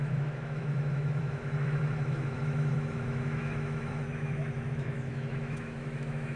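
A steady low drone, with a few fainter held tones above it and no breaks, from the film's sound-design track.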